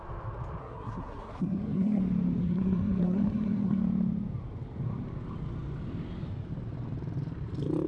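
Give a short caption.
Road traffic heard while riding an electric bike: wind and road noise with small rattles.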